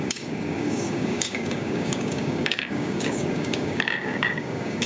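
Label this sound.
gas forge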